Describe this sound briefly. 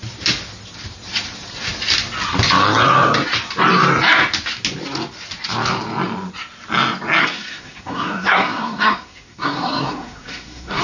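A boxer and a golden retriever play-fighting, growling in repeated bursts broken by sharp barks, with short pauses between.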